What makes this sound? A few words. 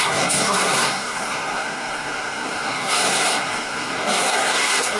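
CNC machine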